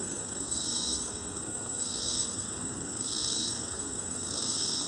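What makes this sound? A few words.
insects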